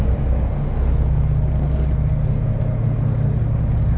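Boat engine idling with a steady low hum while the vessel is held at the dock.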